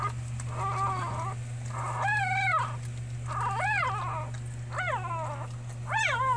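Newborn puppy crying in short, high squeals that rise and fall in pitch, about seven of them, coming closer together near the end, over a steady low hum.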